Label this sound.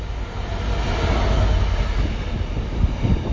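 freight train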